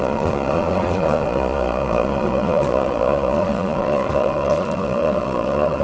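Steady mechanical hum with several held tones, a lower tone among them coming and going every second or so.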